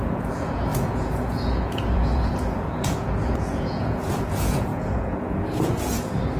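Chef's knife slicing raw pork on a wooden chopping board: irregular soft cuts and taps of the blade on the board, with one sharper knock about five and a half seconds in.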